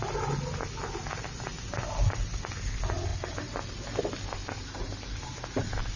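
Surmai (kingfish) steaks shallow-frying in a little oil in a frying pan: faint, irregular crackling and small pops of the hot oil.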